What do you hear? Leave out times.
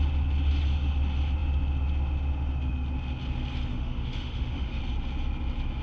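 BMW motorcycle's engine running while riding along, heard from a camera mounted on the bike.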